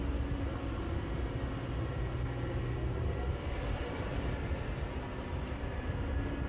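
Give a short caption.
Kobelco hydraulic excavator's diesel engine running steadily while the boom and arm swing, a continuous low drone with no knocks or impacts.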